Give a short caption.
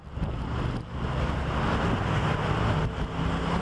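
A moving open-top tour bus: its engine rumbles low beneath wind buffeting the microphone on the open upper deck.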